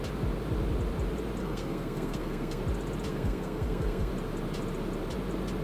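Gigabyte GeForce RTX 4090 Gaming OC's three cooling fans running under a raised custom fan curve, a steady low whir as they spin up, with light irregular ticks over it.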